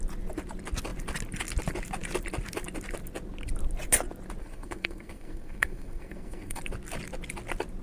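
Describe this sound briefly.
Eating dal khichdi by hand: chewing with wet mouth sounds and a steady scatter of small sharp clicks and smacks, mixed with fingers squishing the soft rice and lentils on a steel plate.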